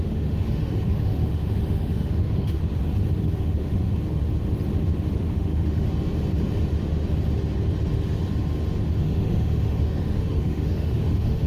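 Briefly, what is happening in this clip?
Steady low drone of a loaded 2011 Peterbilt semi truck's diesel engine and tyre and road noise, heard from inside the cab while cruising.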